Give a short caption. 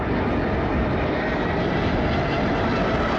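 Jet airliner engines running loud and steady, with a faint high whine over the rushing noise.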